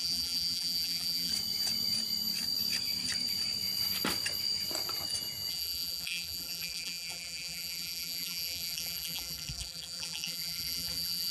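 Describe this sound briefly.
Scattered light clicks and knocks as motorcycle engine parts are handled and fitted.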